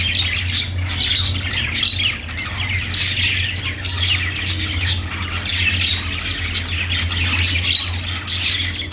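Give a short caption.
A cageful of budgerigars chirping and calling together: many short, overlapping calls in a continuous chatter with no pauses.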